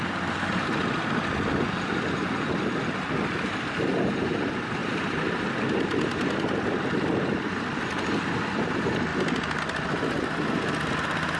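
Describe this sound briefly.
Two-wheel walking tractor's single-cylinder diesel engine running steadily while it hauls a loaded trailer, the pitch wavering slightly up and down.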